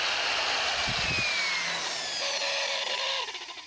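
Angle grinder spinning a CD in place of its cutting disc, running loudly with a falling whine, then switched off about three and a half seconds in and winding down.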